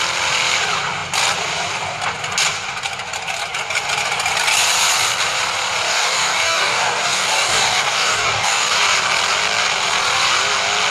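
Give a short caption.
HSP Pangolin RC rock crawler's electric motor and gearbox whining and grinding as it crawls over rocks, the whine rising and falling with the throttle, with a few sharp clicks.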